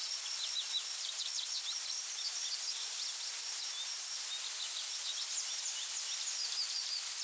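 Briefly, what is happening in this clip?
Forest ambience.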